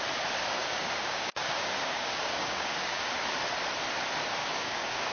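Shallow river running over rocks: a steady rushing of water that drops out for an instant about one and a half seconds in.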